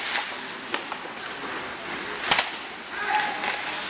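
Ice hockey play: skate blades scraping across the ice, with sharp cracks of stick and puck impacts about a second in and, loudest, about two and a half seconds in. A brief shout comes a little after three seconds.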